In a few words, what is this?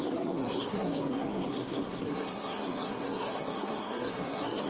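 birds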